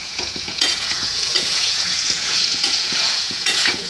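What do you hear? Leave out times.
Julienned carrot and capsicum in sauce sizzling in a hot kadai (wok) as they are stir-fried.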